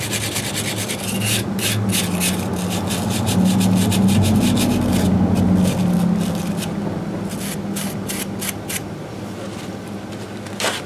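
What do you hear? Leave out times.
Hand scrubbing and rubbing grime off the aluminium crankcase of a 1958 Harley-Davidson Sportster engine.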